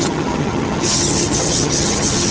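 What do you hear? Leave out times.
Steel blade of a 20-inch Master Kuo GL-500 tuna knife being rubbed by hand over a Chosera 2000-grit waterstone, a steady scraping.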